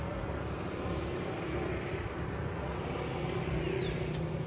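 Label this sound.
engine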